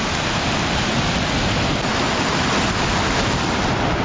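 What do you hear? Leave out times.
Ocean surf washing up the beach and breaking, heard as a loud steady rush, mixed with wind buffeting the microphone.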